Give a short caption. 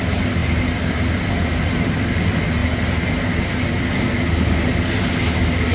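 Steady noise of jalebi frying in hot oil in a wide wok over a gas burner.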